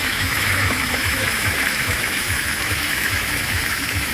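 Steady hiss of beef and vegetables sizzling on a hot round iron pan over coals, with a low, irregular rumble underneath.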